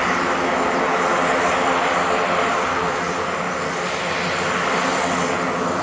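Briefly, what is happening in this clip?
Beechcraft King Air 350i's twin Pratt & Whitney PT6A-60A turboprops running at taxi power.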